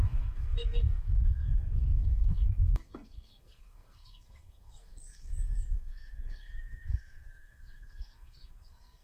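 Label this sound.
poultry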